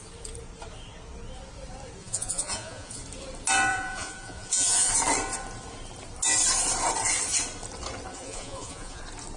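Metal spatula stirring curry in a steel kadai. It strikes the pan with a ringing clank about three and a half seconds in, scrapes the pan, then clanks and scrapes again about two and a half seconds later.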